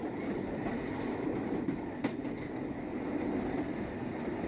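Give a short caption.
Train running along the track, heard at the gap between two carriages: a loud, steady rumble of wheels on rail with many short, sharp clicks.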